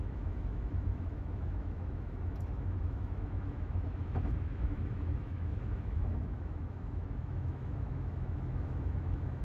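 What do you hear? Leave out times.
Car driving on a freeway: steady low road and engine rumble.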